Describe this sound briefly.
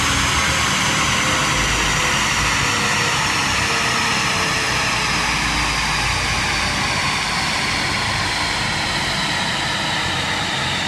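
BMW M4's drivetrain and the chassis dyno rollers spinning down after a power run: a high whine that falls slowly and steadily in pitch over a steady rushing noise, getting slightly quieter.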